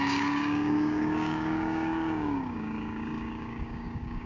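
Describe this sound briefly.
V8 engines of a modified 5.2 L Jeep Grand Cherokee ZJ and another car at full throttle in a drag race.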